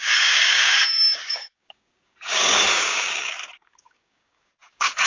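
Power drill boring holes through white PVC pipe in two bursts of about a second and a half each. Near the end come two short scraping strokes on the pipe.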